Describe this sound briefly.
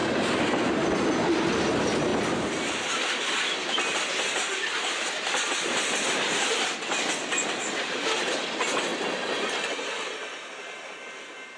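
Freight train cars rolling past, steel wheels clicking over rail joints.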